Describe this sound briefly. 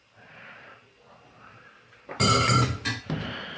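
Soldering iron and solder wire being put down on a workbench: a few short clattering knocks and rattles.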